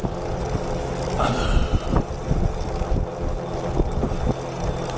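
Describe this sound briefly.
A bicycle ridden along a paved path: the frame and handlebar mounts rattle and knock over small bumps, with a steady low drone underneath.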